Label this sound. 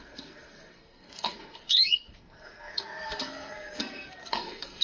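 canary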